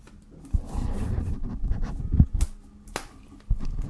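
Plastic shrink-wrap being cut with a knife and peeled off a boxed case: crinkling and rustling starting about a second in, with sharp clicks and a knock, a brief pause, then more crinkling.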